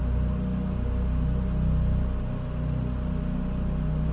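Low, steady rumbling drone with a faint hum above it.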